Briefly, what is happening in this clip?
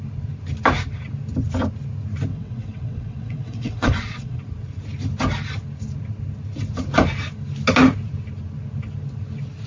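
Knife blade knocking on a plastic cutting board while slicing a sushi roll into pieces: about a dozen separate taps at uneven intervals.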